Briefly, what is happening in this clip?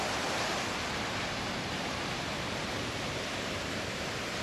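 Ocean surf washing up a sandy beach: a steady, loud rushing of waves.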